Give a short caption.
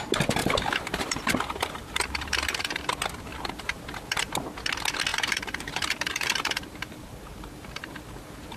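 Small metal clicks and rattles of hand tools and loose fittings as the front hub's brake reaction arm and brake linkage are undone. The clicks come in short irregular clusters.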